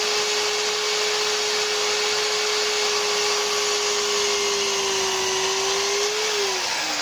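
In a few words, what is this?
mitre saw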